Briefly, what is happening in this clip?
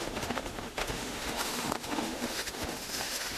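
A mountain bike rolling down a dirt trail covered in dry fallen leaves: the tyres keep up a crackling rustle through the leaves, with scattered short knocks.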